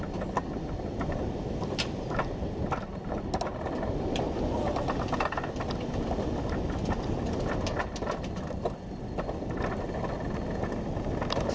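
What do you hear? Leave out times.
Alpine coaster sled running down its steel tube track: a loud, steady rolling rattle of wheels on the rails, with scattered clicks.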